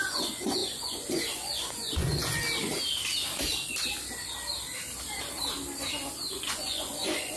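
Oil palm fruit bunches being loaded into a steel dump-truck bed: a few scattered sharp knocks and one dull thud. Small birds chirp rapidly in the background through the first half.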